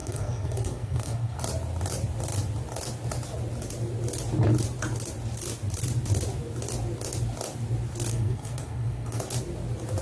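Fingers scratching across the teeth of a plastic comb close to a microphone: a string of faint crisp ticks, two or three a second, over a low steady hum. About four seconds in there is one louder knock.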